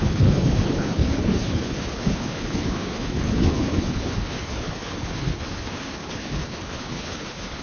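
Steady rain with a low rumble of thunder that fades away over the second half.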